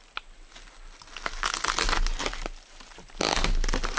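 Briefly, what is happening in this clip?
Rotted roof plywood, with its underlayment and asphalt shingles still on it, being pried and torn up off the rafters: a dense run of cracking, splintering and crinkling.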